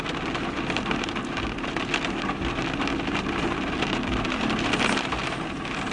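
Rain pattering on the car's roof and windshield, heard from inside the cabin as a steady dense patter with a low hum underneath.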